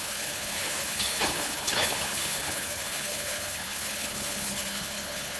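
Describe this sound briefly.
Liebherr 946 crawler excavator's diesel engine running steadily while it works a demolition boom, with sharp knocks and cracks of concrete breaking and falling.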